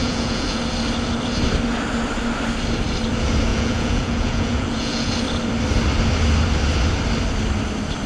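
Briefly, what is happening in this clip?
Jet ski engine running at a steady cruising speed, a constant drone over the rush of water from its wake. Wind buffets the microphone in low gusts.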